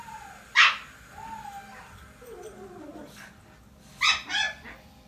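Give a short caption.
A pet dog barking sharply a few times.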